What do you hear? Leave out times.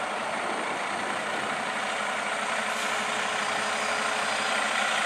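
Fire engine running at the fire scene, a steady engine drone with a mechanical whine.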